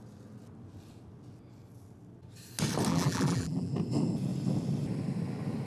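Handheld butane torch lit just before three seconds in, its flame then hissing steadily with irregular crackling as it caramelizes sugar on banana halves.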